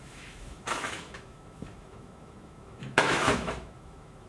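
Plastic water bottle being flipped and landing or falling over with a thud twice, about a second in and again, louder, just after three seconds.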